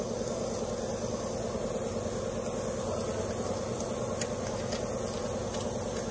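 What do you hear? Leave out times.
Steady mechanical hum of a running machine, with a few faint light clicks.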